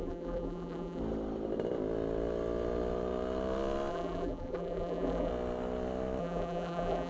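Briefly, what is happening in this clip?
Yamaha RXZ's single-cylinder two-stroke engine under way, its pitch climbing through the gears and dropping suddenly at each upshift.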